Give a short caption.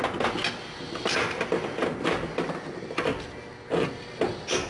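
Detroit Diesel Series 60 rocker arms and rocker shaft clinking and knocking as they are handled and slid together on a metal workbench.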